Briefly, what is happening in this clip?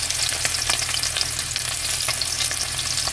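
Thick bone-in steak searing in olive oil in a stainless steel frying pan.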